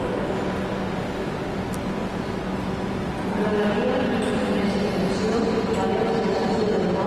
Soundscapes > Urban
WAITING ROOM (LOBBY)
Recording the waiting zone of the train station, where there are some seats and some people waiting to take his holes trains.
DIALYSOUNDS, PEOPLE, PUBLICADRESS, TRAIN